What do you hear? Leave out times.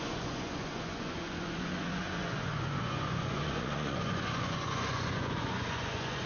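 Kawasaki ZRX400 II's inline-four engine idling steadily through a BEET aftermarket exhaust.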